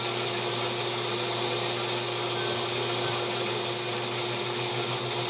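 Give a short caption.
Grizzly G0602 CNC-converted metal lathe running, turning a titanium bar with a TiN-coated insert while chips curl off the part. A steady machine hum with one constant tone and a hiss throughout.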